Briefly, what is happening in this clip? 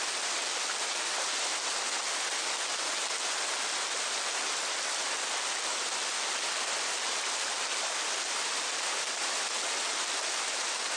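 Steady rain falling, an even hiss that neither builds nor fades, with no single drops or thunder standing out.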